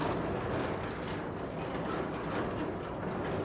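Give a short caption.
Protective shutter on a heavy truck moving with a continuous rattle of many small clicks.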